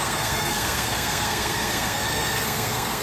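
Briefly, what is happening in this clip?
Metal lathe machinery running steadily in a workshop while turning and cutting steel motorcycle engine valves.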